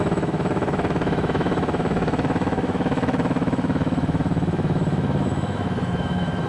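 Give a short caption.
Helicopter turbine and rotor noise heard from inside the cabin.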